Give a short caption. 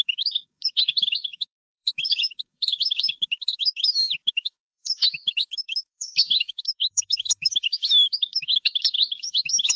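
European goldfinch singing: fast, tinkling twittering phrases, one after another with short pauses between them.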